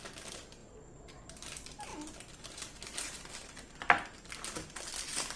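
Foil blind-bag wrapper crinkling and rustling in the hands as it is opened, with one sharper crackle about four seconds in.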